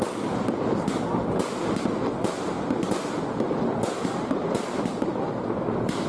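Aerial fireworks going off overhead: sharp bangs, roughly two a second, over continuous crackling from bursting stars.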